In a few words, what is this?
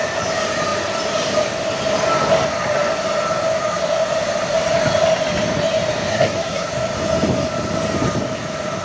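freight train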